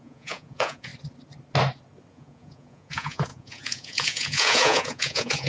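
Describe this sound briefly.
Hockey card pack wrappers tearing and crinkling as packs are opened, with scattered light crackles and clicks from the cards being handled.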